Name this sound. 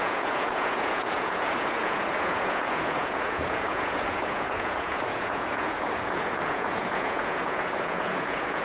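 applause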